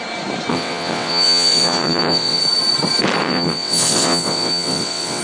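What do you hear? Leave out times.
Class 66 diesel-electric freight locomotive and its wagons slowing to a stop.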